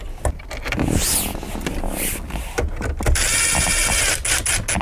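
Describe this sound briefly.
Ridgid 18V cordless impact driver driving screws into the radio's mounting bracket.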